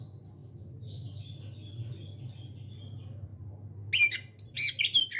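Chestnut-capped thrush (anis kembang) singing: a soft, high twittering warble, then about four seconds in a burst of loud, sharp, varied notes.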